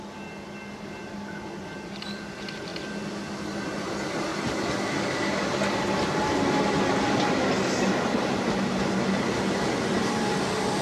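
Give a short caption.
Comeng electric suburban train approaching and running past close by, with wheels rumbling and clattering on the rails and a steady hum.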